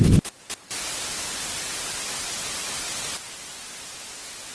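A loud low rumble cuts off sharply less than half a second in, with a couple of stuttering dropouts like a glitching recording. Then comes a steady hiss of television static, which drops to a quieter hiss about three and a half seconds in.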